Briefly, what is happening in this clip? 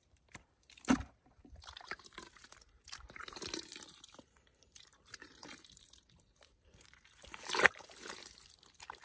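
Hand scooping and squeezing wet mud out of a water-filled hole, squelching and splashing in irregular bursts, with a few sharper wet slaps.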